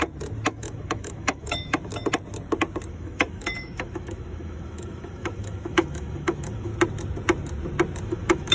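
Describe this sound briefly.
Hand tools on a truck's fan hub: a ratchet and metal tools clicking and clinking irregularly, some strikes ringing briefly, over a steady low hum.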